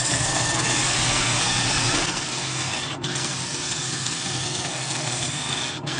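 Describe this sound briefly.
Handheld drill with a sanding disc power-sanding the inside of a cherry bowl spinning on a wood lathe. The lathe's hum is heard first.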